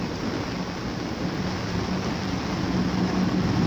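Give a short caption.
Steady hiss of heavy rain over the rumble of passenger coaches rolling past.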